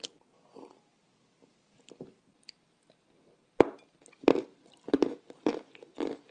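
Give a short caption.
Dry bars of edible clay crunching as they are bitten and chewed close to a clip-on microphone.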